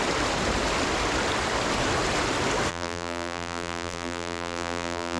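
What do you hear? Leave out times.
River water rushing, a steady, even rush of flowing current with no break or change.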